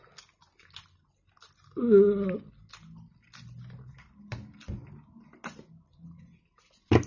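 Close mouth sounds of eating: lip smacks and small wet clicks as sauce is tasted off the lips. About one and a half seconds in there is a short, louder pitched sound that wavers, and there is a sharp click near the end.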